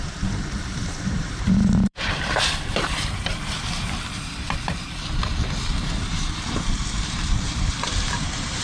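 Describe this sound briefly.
Food sizzling in a cooking pot, with short metallic clicks of a utensil against the pot as it is stirred, over a low rumble.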